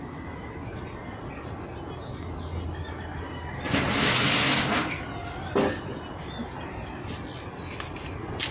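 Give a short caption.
Rural yard ambience: a steady, high, pulsing insect chorus, with chickens clucking now and then.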